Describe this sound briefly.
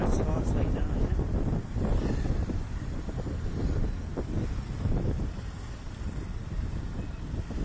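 Night street traffic heard from a moving motorbike.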